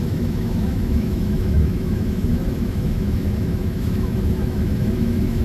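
Cabin noise of a Boeing 767-400ER taxiing after landing: a steady low rumble from the engines at taxi power and the rolling airframe, with a constant hum.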